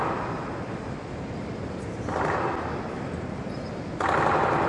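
Crowd noise from a large audience in a big echoing hall, swelling once and then rising sharply near the end.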